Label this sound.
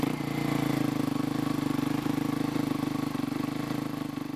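motorcycle engine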